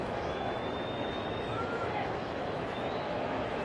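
Ballpark crowd murmuring steadily between pitches, with a few faint high whistles over the noise.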